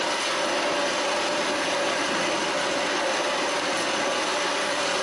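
Steady, loud splashing and churning water from a water polo drill in a pool, heard as the footage's own audio played back over the hall speakers.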